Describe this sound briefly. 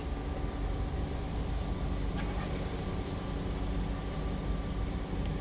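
Inside a moving car: steady low engine and road rumble.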